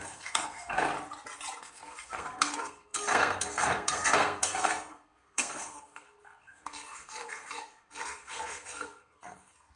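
A metal spatula scraping and clattering against a metal kadai as a thick tomato, spice and curd masala is stirred and fried down, in irregular strokes. It stops near the end.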